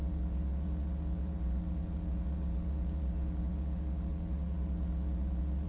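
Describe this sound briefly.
Steady electrical mains hum, a low buzz with its overtones held constant throughout.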